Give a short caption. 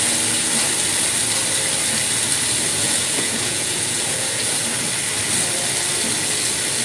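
Tomatoes sizzling in a pot on a gas burner, a steady frying hiss.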